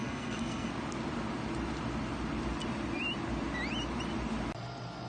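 A newborn red panda cub's high squeaks, a few short rising ones, over a steady low room hum. The hum changes to a quieter room tone about four and a half seconds in.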